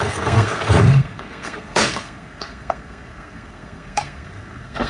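Mostly near silence. Faint rustling and a few light clicks come from crumpled newspaper being pulled out of a PVC pipe cache, with the sharpest click about one and a half seconds in.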